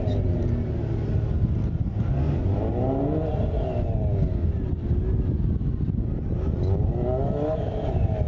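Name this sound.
motorcycle engine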